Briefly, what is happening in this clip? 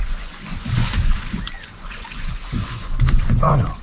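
Knocks, thumps and rustling of a fish and gear being handled aboard a fishing kayak.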